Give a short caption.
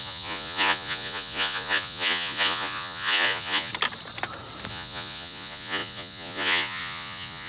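Hydraulic floor jack being hand-pumped under a tree stump: faint regular strokes of the handle.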